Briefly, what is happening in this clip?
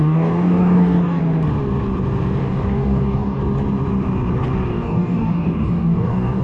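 Ski-Doo snowmobile engine running under way, its pitch rising and falling several times as the throttle is opened and eased off.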